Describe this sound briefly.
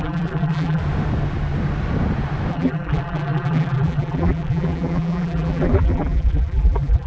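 Car driving on city streets: engine running as a steady low hum under tyre and road noise.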